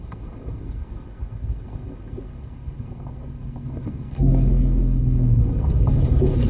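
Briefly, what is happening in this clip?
Vehicle running slowly in a line of traffic on a dirt road, a steady low rumble heard from inside the cab.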